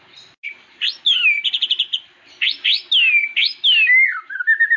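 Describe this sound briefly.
White-rumped shama (murai batu) singing.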